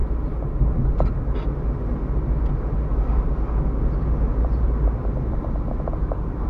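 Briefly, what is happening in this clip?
Car driving slowly, heard from inside the cabin: a steady low rumble of engine and tyres on the road, with occasional short clicks and knocks.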